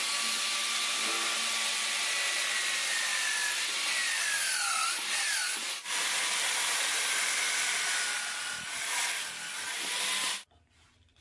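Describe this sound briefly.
Handheld trim router running and cutting into wood in two long passes.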